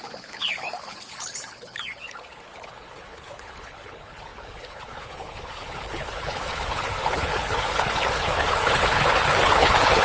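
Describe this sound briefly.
Ambient soundscape of birds chirping over a steady high insect trill.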